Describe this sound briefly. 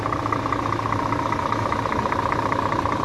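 Scania P410 concrete mixer truck's 13-litre inline-six diesel idling steadily.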